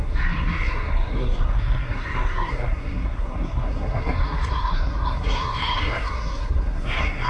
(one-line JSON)
{"title": "Schinkestraße, Berlin - playground ambience", "date": "2018-04-27 14:55:00", "description": "Schinkestr., playground afternoon ambience\n(Sony PCM D50, Primo EM172)", "latitude": "52.49", "longitude": "13.42", "altitude": "36", "timezone": "Europe/Berlin"}